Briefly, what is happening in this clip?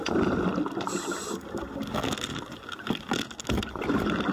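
Scuba diver's regulator breathing underwater: a short hiss on each inhale.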